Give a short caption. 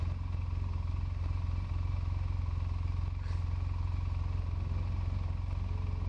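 Quad bike (ATV) engines running in the water as the quads wade through a shallow river, the pitch rising and falling a few times with the throttle. Rushing water over the rocks adds a steady hiss underneath.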